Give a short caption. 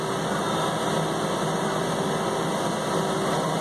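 John Deere 3720 compact tractor's diesel engine running steadily while it pulls a bush hog rotary cutter through tall grass, heard from inside the cab.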